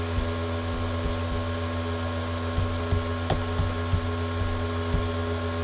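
Steady electrical hum with several steady tones above it, broken by faint low knocks now and then and one sharp click about three and a half seconds in.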